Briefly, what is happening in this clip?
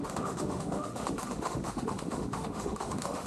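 Several shod horses' hooves on asphalt, rapid overlapping hoofbeats from a group moving at a brisk gait.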